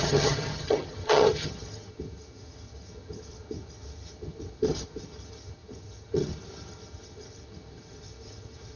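Marker pen writing on a whiteboard: faint, short scratchy strokes, with one sharp click about a second in.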